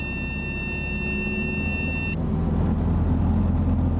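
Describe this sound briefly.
Robinson R22 helicopter heard from the cockpit during an autorotation: a steady piston-engine and rotor drone.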